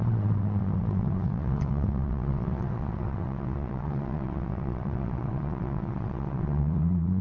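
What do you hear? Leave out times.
Nissan 370Z's 3.7-litre V6 through a Fast Intentions exhaust with 18-inch carbon-fibre resonators and non-resonated high-flow cats, heard inside the cabin with the windows up. The car is cruising at around 2,000 rpm.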